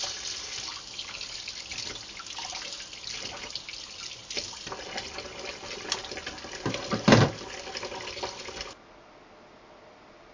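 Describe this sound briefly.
Kitchen tap running onto raw chicken pieces in a stainless steel sink, water splashing as they are rinsed.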